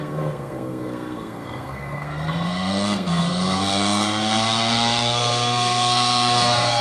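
An engine drones, growing louder. One tone holds a steady pitch while another climbs slowly over a few seconds and then levels off.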